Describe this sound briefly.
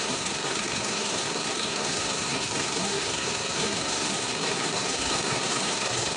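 Film projector running with a steady mechanical clatter, slowly getting a little louder.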